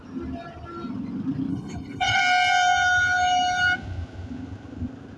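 A bus horn sounds one long, steady blast of nearly two seconds, starting about one and a half seconds in, over steady traffic noise.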